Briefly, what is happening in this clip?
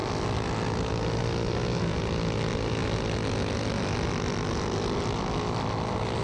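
Go-kart engine running hard during a race, heard from the kart itself.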